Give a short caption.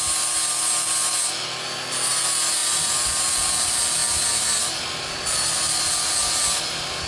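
Wood being sanded by hand.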